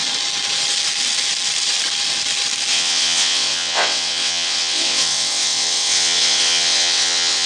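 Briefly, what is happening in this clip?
Sizzling on a hot cast-iron sizzler platter.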